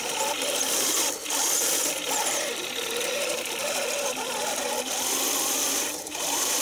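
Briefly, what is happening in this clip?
Heng Long Panther 1/16 RC tank driving, its small electric track motors and gearboxes whining steadily as the tracks churn through snow and leaves. The sound drops out briefly a number of times.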